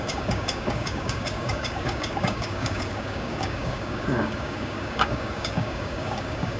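Quick, light clicking of a rolling pin and rolling board as roti dough is rolled out, about four clicks a second, thinning out partway through, with a few louder clacks near the end. A low steady hum runs underneath.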